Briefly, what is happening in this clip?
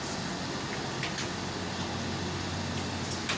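Steady low hum of a passenger train standing at a station platform, with a few faint clicks.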